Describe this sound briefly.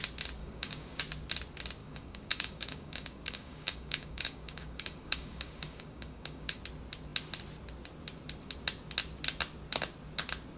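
Long fingernails tapping rapidly on a hard speckled countertop.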